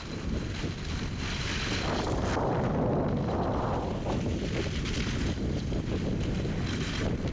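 Wind rushing over the camera microphone while skiing downhill at speed, with the hiss and scrape of skis on packed snow swelling with the turns.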